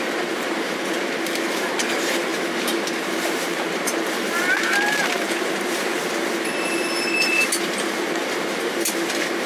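Steady cabin noise of a Boeing 767-300 taxiing slowly to the gate with its engines at idle, a constant hum under a broad rush. A high steady beep about a second long sounds near seven seconds in.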